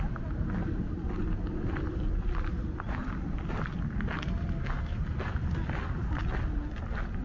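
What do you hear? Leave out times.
Footsteps of a person walking on a packed gravel path.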